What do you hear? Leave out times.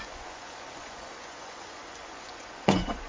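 Cast-iron Dutch oven and its lid being handled on wooden planks.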